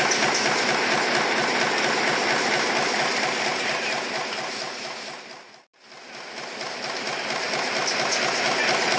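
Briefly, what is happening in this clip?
High-speed stamping press running a progressive die that punches washing-machine motor laminations, a fast, even clatter of press strokes.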